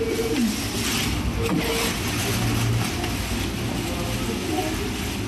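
Clear plastic wrapping film rustling and crinkling as it is handled and pulled back off a kitchen hood, with a couple of sharper crackles early on, over a low steady background hum.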